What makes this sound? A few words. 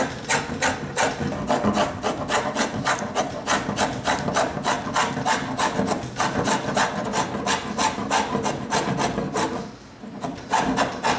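scorp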